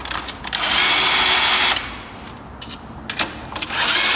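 A cordless power tool whirring on the engine's cylinder head in two steady runs of about a second each, one about a second in and one near the end. Between the runs there are small clicks and taps of handling.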